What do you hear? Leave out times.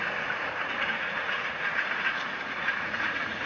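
Case Puma 210 tractor running under load, pulling a Kuhn seed drill through dry soil, with a steady engine drone, the rushing and rattling of the drill working the ground.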